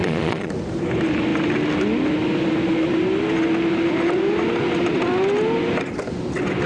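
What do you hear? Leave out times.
Vehicle engine running steadily.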